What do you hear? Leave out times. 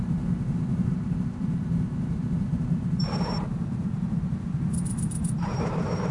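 Steady low rumble, with several brief higher-pitched sounds over it.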